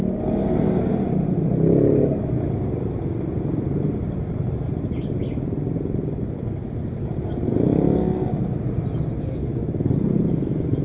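Small 50cc two-stroke automatic scooter engine running under way, revving up and easing off several times: surges at the start and about 2, 8 and 10 seconds in.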